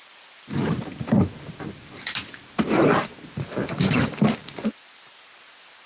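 A cardboard trading-card box being handled on a table: a run of knocks, taps and scraping or rustling for about four seconds, with the sharpest knock about one and a half seconds in, then it stops abruptly.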